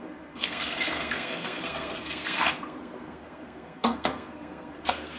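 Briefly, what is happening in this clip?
Water poured into an aluminium pot of toor and moong dal in two pours.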